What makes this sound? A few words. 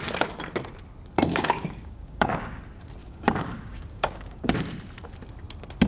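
sledgehammer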